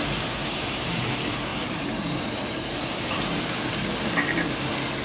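Chicken and masala sizzling steadily in a frying pan as chopped tinda (round gourd) pieces are tipped in, with a sharp knock of the spoon against the pan near the end.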